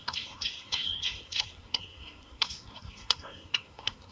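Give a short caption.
A puppy chewing on a dead rooster.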